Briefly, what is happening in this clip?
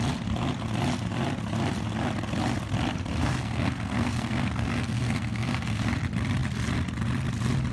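Drag racing car's engine idling loudly with a lumpy, evenly pulsing beat, holding steady without a full-throttle launch.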